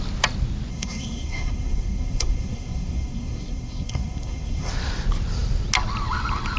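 Steady low rumble of wind and water on an open-air action-camera microphone, broken by a few sharp clicks, the loudest about five and a half seconds in.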